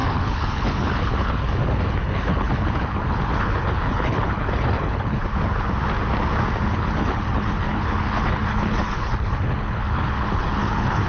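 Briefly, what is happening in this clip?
Loud, steady road noise from a moving vehicle, picked up by an exterior-mounted camera: tyre and wind rumble with a low drone and no sudden events.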